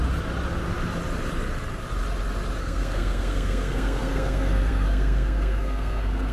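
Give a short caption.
Coach bus passing close by.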